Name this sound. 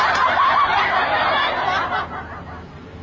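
laughter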